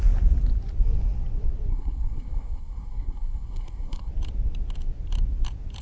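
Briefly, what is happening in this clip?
Wind buffeting the microphone as a low, rumbling noise that rises and falls.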